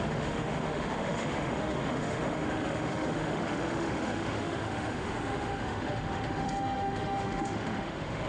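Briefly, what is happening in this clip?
British Rail Class 50 diesel locomotive's English Electric 16-cylinder engine running as the locomotive moves slowly along the track, growing steadily louder as it approaches and passes. Its wheels clatter over the rail joints.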